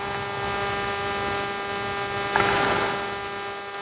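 Steady electrical hum, several fixed tones over a faint hiss, with one faint soft sound about two and a half seconds in.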